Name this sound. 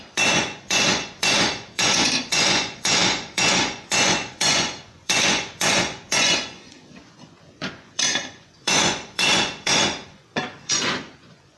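hammer on anvil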